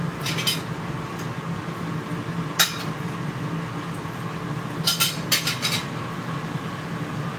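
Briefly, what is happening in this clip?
A metal fork clinking and scraping on a plate while someone eats, in scattered short clicks, a few of them in quick clusters, over a steady low hum.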